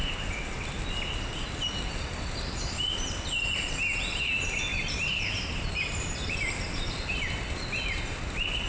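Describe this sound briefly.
Small songbirds chirping and singing on and off over a steady low background rumble.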